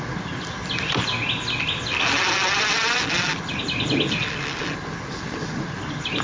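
Cordless drill running for about a second and a half on the screws of a wooden nuc box lid, with a sharp click shortly before it. Birds chirp around it.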